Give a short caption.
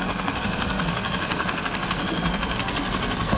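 Outboard motor on a small skiff running slowly.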